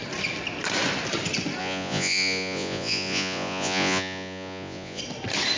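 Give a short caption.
Badminton rally: sharp racket-on-shuttlecock strikes at an irregular pace.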